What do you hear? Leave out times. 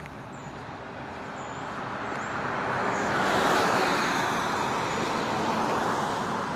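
Road traffic on wet pavement.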